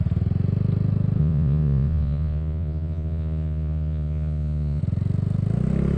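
Motorcycle engine running while riding, a steady pulsing beat that slows and grows uneven about two seconds in, then evens out into a smoother hum near the end.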